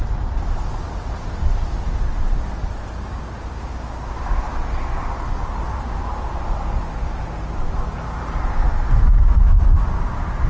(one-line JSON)
{"title": "Sand Lake Park, McCollister Blvd, Iowa City, IA, USA - Terry Trueblood Ambient", "date": "2022-01-23 09:55:00", "description": "Ambient noise of wind and cars passing by at Terry Trueblood Recreation Area in Iowa City. Recorded on H4n Pro.", "latitude": "41.63", "longitude": "-91.53", "altitude": "195", "timezone": "America/Chicago"}